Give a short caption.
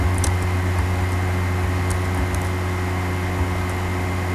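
Steady electrical hum from the recording setup: a strong low drone with a few fixed higher tones over faint hiss. A few faint, scattered clicks of computer keys are pressed as menu choices and seat numbers are entered.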